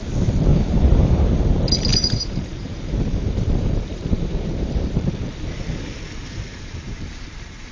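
Wind buffeting the microphone while riding along a street: a loud, uneven low rumble that eases off in the last couple of seconds, with one brief high squeak a little over one and a half seconds in.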